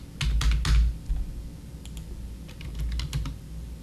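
Computer keyboard typing, faint: a few sharper key presses in the first second, then a quick run of lighter taps between about two and three and a half seconds in, as a stock ticker is keyed in.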